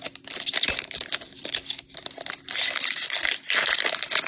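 Foil booster-pack wrapper crinkling and tearing in bursts as it is opened and the cards are pulled out, the loudest burst a little before the end.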